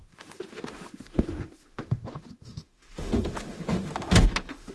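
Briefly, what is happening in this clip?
Irregular thunks, knocks and light rattles of camp cooking gear (stove, pots and containers) being handled and set out, with short pauses between bursts of handling.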